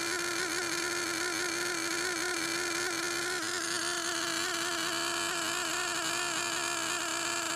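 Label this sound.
nitro engine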